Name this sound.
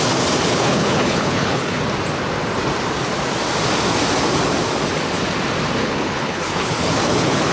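lake waves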